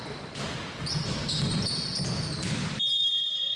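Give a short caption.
Basketball game play: the ball bouncing and sneakers squeaking on the court.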